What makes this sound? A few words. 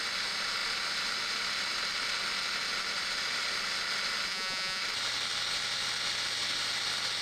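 tattoo machine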